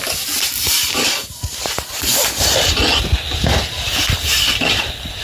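Scattered light wooden knocks and taps from a thin rolling pin working flatbread dough on a wooden board, with a heavier thud about three and a half seconds in.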